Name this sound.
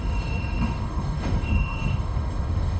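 tram bell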